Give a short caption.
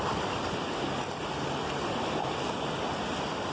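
Swollen floodwater rushing through river rapids, a steady loud rush of churning water.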